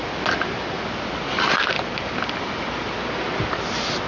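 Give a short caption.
Plastic baby-bottle parts and pacifiers being picked up and set onto a plastic sterilizer tray.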